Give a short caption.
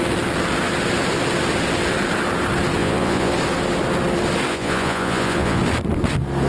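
Ultralight trike's pusher engine and propeller running steadily in flight, with heavy wind rushing over the microphone.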